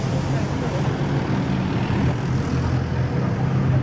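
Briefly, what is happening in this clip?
Busy city street traffic: car engines running and passing steadily, with people talking in the background.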